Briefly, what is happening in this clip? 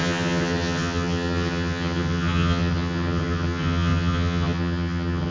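Road traffic on a city street: steady engine and tyre noise.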